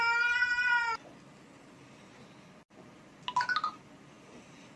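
A cat's long, steady, loud yowl lasting nearly two seconds, cut off abruptly, followed about three seconds in by a short, quieter meow.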